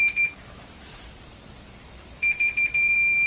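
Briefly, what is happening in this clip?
Multimeter continuity beeper sounding as the probes touch the ends of a fuse.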